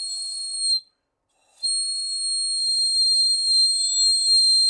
Sound effects > Objects / House appliances
WHSTMech-Blue Snowball Microphone, CU Dog Whistle Nicholas Judy TDC
A dog whistle.
Blue-brand, canine, dog, Blue-Snowball, whistle